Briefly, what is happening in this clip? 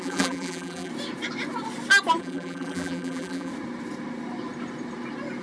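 A steady low mechanical hum.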